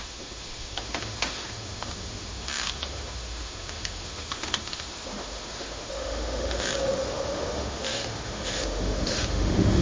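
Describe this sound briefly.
Socket ratchet undoing the 17 mm nuts on the cylinder studs of a Fiat 500 F 499cc engine block: ratchet clicking and sharp metal taps of the socket on the studs.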